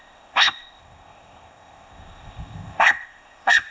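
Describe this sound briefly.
Small dog barking at a lawn sprinkler.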